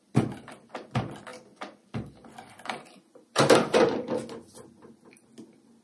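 Handheld dry-adhesive tape gun being run over the back of a paper die cut and handled on a tabletop: a few separate knocks about a second apart, then a louder, longer clatter about three seconds in, with light ticks of handling after it.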